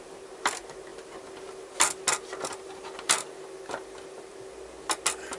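Plastic rear trim panel of a Yamaha XJ900S clicking and knocking against the bodywork as it is worked into place by hand, in scattered taps with a small cluster about one and a half seconds in and another near the end, over a faint steady hum.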